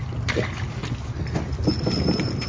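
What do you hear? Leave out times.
A hand-pulled chain raft being hauled through thin pond ice.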